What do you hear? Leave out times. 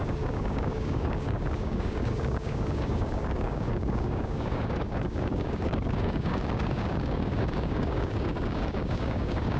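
Tour boat's motor speeding up.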